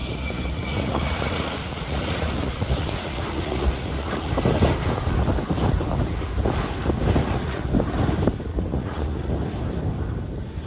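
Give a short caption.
Boeing 717 jet climbing out after takeoff, its two rear-mounted Rolls-Royce BR715 turbofans giving a loud, steady jet rumble.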